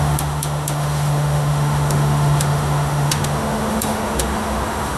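Scattered small clicks and ticks as a wire connector is worked loose from an ignition coil terminal by hand, over a steady low hum that stops about two-thirds of the way through.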